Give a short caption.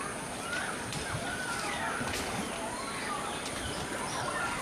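Natural ambience of a forest clearing.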